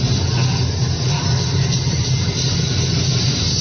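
A steady, low rumbling drone with a hiss over it, from a horror trailer's soundtrack played back through a speaker. It drops away suddenly at the end.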